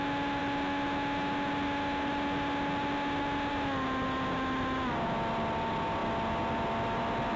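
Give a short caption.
The 330-watt electric motor and propeller of an RC flying wing, whining steadily under power, heard from the onboard camera.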